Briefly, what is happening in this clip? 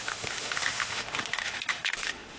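Aerosol spray paint can hissing onto a plastic hard hat, mixed with many sharp clicks and crackles.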